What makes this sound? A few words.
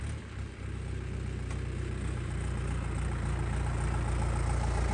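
tractor engine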